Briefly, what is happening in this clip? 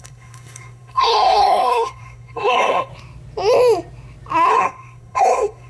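Baby babbling.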